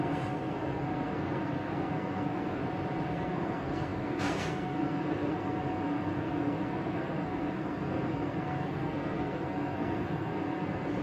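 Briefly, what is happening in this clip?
Steady droning hum of running machinery, even in level throughout.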